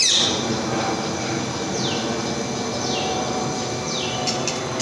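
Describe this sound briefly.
Green parakeet screeching.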